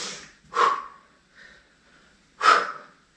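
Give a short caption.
A person breathing hard while exercising.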